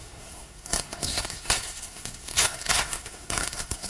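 Foil wrapper of a baseball card pack torn open by hand and crinkling, in a quick run of crackling rips starting about half a second in.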